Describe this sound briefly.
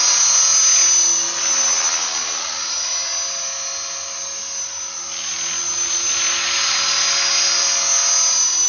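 Electric HK450 RC helicopter with a Turnigy 2836-3700 brushless motor: a steady high-pitched whine from the motor and drivetrain with the whir of the rotor blades.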